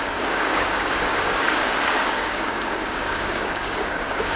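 Steady rush of water and wind: an even hiss of choppy water washing, with no distinct events.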